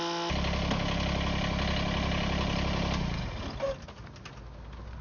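Kubota BX25D compact tractor's three-cylinder diesel engine running steadily at idle through a newly fitted exhaust tip, then dropping away about three and a half seconds in, leaving a lower, quieter hum.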